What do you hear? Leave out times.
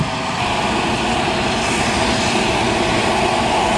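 Jet engines of a Boeing 787 airliner running with a steady whine over a dense rush as it taxis onto the runway and begins its takeoff roll.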